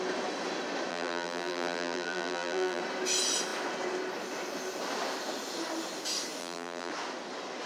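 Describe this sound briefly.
Freight cars of a manifest train, covered hoppers and autoracks, rolling past: a steady noise of steel wheels on rail, with thin wheel-squeal tones.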